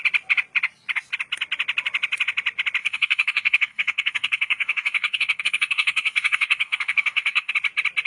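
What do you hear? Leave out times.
Caged yellow-vented bulbul (trucukan) singing over a continuous, rapidly pulsing high trill that never pauses, broken only by a few brief gaps.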